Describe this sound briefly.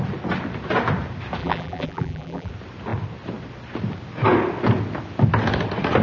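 Shuffling footsteps, bumps and knocks, with grunts of effort, from people hauling a limp body.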